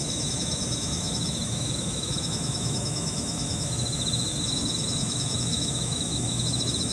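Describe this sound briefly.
Insects calling.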